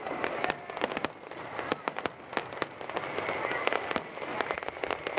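Aerial fireworks bursting: a quick, irregular run of sharp bangs and crackles, several a second, over a steady murmur of crowd noise.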